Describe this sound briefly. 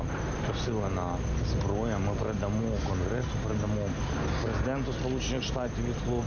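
A man speaking at length to a small group, over a steady low rumble and a faint steady high whine.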